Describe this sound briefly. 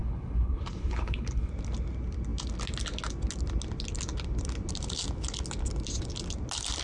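Trading-card packaging being handled: a cardboard card box opened and its foil packs crinkled and torn open, with scattered clicks and rustles from cards and cardboard.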